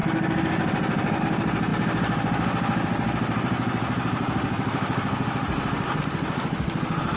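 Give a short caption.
Woodland Mills HM130 Max sawmill's gas engine running steadily, its band blade turning.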